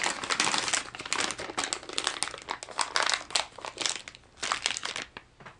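Crinkling of a plastic soft-plastic bait package being handled in the hands, in irregular bursts, with a short lull near the end.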